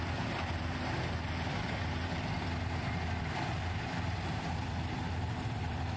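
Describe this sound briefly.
KS 9300 combine harvester running steadily: its turbocharged Ashok Leyland diesel engine and machinery make a loud, constant drone with no change in pitch.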